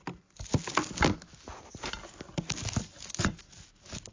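Irregular clicks, crackles and rustling of close handling, as a strip of small plastic paint-by-number paint pots is fiddled with to pop one open.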